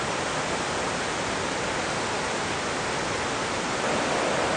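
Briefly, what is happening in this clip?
Rushing white water of a rocky mountain creek, a steady, even rush.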